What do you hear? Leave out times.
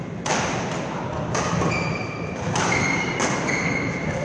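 Badminton rally on an indoor court.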